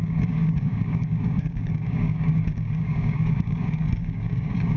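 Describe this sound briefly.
Loud, steady low rumble of wind and road vibration on a handlebar-mounted GoPro Hero 3+ on a road bike riding at race speed.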